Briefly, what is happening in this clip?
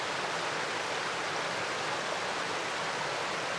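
A shallow, rocky mountain stream rushing steadily.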